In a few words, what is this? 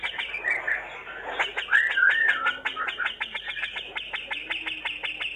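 bulbul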